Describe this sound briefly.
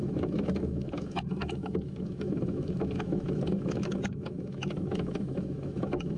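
Heavy rain and hail hitting right at the camera: a dense, steady rush with many sharp ticks of drops and hailstones striking the camera and the wooden deck, easing briefly a few times.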